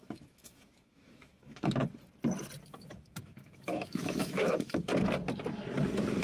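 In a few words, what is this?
keys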